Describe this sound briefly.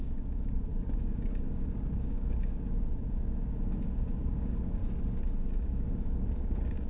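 Two-wheel-drive van driving on a snow-covered road: a loud, steady low rumble of engine and tyres with a constant engine hum.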